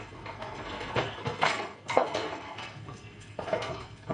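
Metal cutlery clinking and rattling in a kitchen drawer's utensil tray as a hand rummages through it: a string of irregular clinks, loudest about one and two seconds in.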